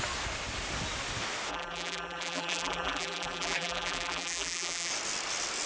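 Sea water rushing and splashing past the hull of a small sailboat under way in choppy open ocean, with wind on the microphone. The low wind rumble is heavy for the first second and a half, then gives way to a steady rush of water.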